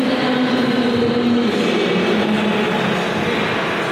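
Steady, echoing background din of a large sports hall, with a sustained humming tone that drops in pitch about two seconds in.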